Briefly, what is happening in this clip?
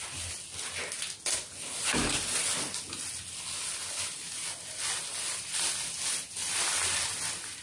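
Irregular clicks, rustles and light knocks of a salad being put together by hand in a large bowl: cashews tipped in from a small plastic dish, disposable plastic gloves crinkling, and utensils and containers set down on the board.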